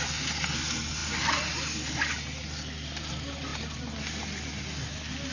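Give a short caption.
Hot stones sizzling and hissing against the meat inside a carcass being stuffed for boodog, with steam escaping.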